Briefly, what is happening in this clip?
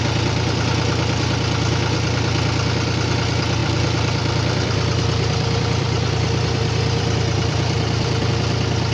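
John Deere tractor's diesel engine running steadily with a loud, even low hum while it pulls a seed drill across a field.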